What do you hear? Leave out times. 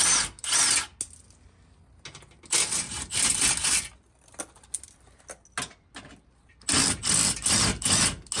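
Cordless power driver spinning out the 10 mm bolts that hold the Hellcat's plastic belly pan, in three bursts, the last the longest.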